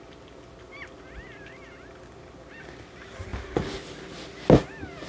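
Newborn puppies crying with short, high-pitched, wavering squeaks, a few at a time. Rustling and a sharp knock about four and a half seconds in as the phone is handled.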